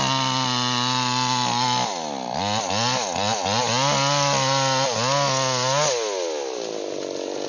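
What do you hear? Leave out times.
Petrol chainsaw with a 22-inch bar cutting through a mahogany trunk: the engine revs high and sags again and again as the chain bites into the wood.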